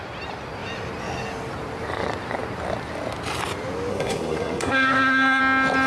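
A factory works siren starts abruptly about four and a half seconds in and holds one loud, steady pitch, the signal that marks the start of the morning. Before it there is only faint background noise.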